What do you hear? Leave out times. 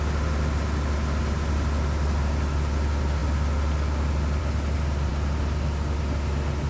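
Claas Mega Dominator 204 combine harvester running steadily under load while threshing and unloading grain, a deep constant drone.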